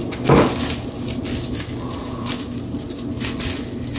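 Small taped bubble-wrap packet crinkling faintly as fingers pick at it, with one sharp crackle about half a second in.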